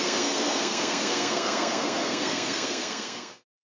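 200-ton electric arc furnace running with its arc lit: a loud, steady, dense roaring noise with no clear pitch. It cuts off suddenly near the end.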